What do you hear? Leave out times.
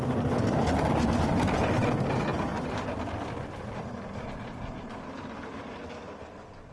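Engineless soap box cart rolling down an asphalt road, its wheels making a loud, even rolling noise.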